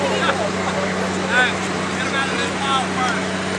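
Indistinct voices of bystanders talking intermittently over steady outdoor noise and a constant low hum.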